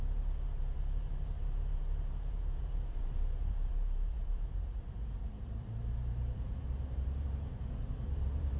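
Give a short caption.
Alexander Dennis Enviro 500 double-decker bus's diesel engine idling steadily while the bus stands in traffic, heard from inside the upper deck.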